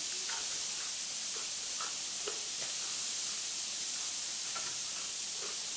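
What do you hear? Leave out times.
Squid tentacles sizzling on a tabletop electric grill plate: a steady hiss with light clicks of chopsticks on the food.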